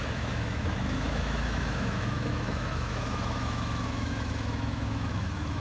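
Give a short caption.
Tracked Argo amphibious vehicle's engine running steadily at low revs as it churns through a deep, muddy clay hole, with water and mud sloshing around its tracks.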